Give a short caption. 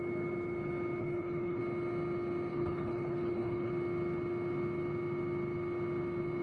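Steady drone of an aircraft in flight, heard from inside its cabin, with several constant whining tones over the engine and air noise.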